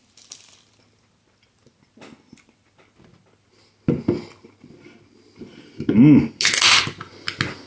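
A man's short grunt about four seconds in, then a groan and a loud hissing breath about two seconds later: pained reactions to the burn of a ghost pepper he has just eaten.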